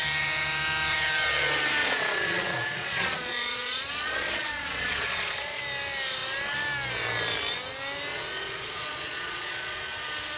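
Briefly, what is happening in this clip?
Velocity 50 nitro model helicopter being flown hard, its two-stroke glow engine and rotor screaming without a break, the pitch swinging up and down again and again.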